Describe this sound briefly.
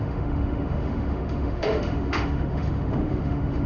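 Boat engine running steadily, a low rumble with a faint steady hum.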